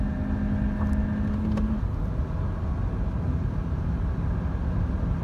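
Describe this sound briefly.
Seat Leon Mk3's 1.2 TSI turbocharged four-cylinder petrol engine under full-throttle acceleration, heard inside the cabin. Its pitch climbs slowly as the revs rise.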